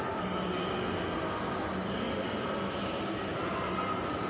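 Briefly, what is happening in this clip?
Steady din of a busy underground metro station heard from a descending escalator: a continuous rail-like rumble with crowd voices mixed in.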